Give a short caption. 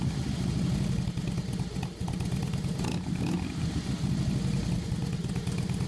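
2006 Harley-Davidson Softail Deluxe's Twin Cam 88B V-twin running steadily at a standstill through a Bassani Road Rage 2-into-1 exhaust, with a few short clicks along the way.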